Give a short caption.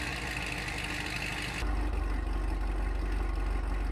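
Chevrolet Camaro ZL1's supercharged LSA V8 idling steadily, with a deep exhaust note.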